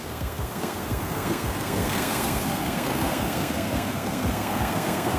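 Ocean surf breaking and washing over shoreline rocks, a steady rush of white water that swells about a second or two in, with wind buffeting the microphone.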